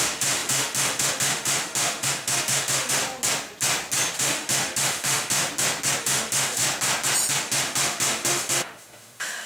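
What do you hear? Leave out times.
Wooden meat mallet pounding slices of pork loin on a cutting board.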